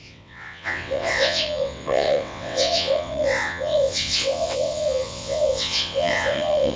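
Dove cooing: a run of short low coos, about two or three a second, starting about a second in, with small birds chirping higher up.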